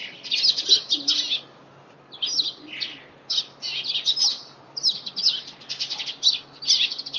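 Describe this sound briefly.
Eurasian tree sparrows chirping: quick runs of short, high chirps that come in clusters.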